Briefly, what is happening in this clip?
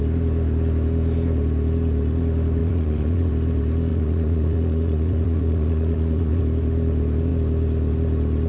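Suzuki Bandit 650N's inline-four engine idling steadily, close to the microphone.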